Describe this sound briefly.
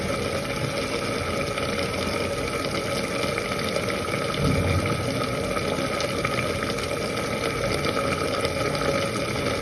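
Mutton, onions and spices sizzling and bubbling in their juices in an open aluminium pressure cooker.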